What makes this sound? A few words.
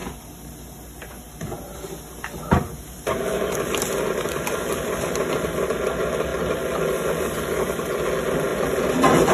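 electric mixer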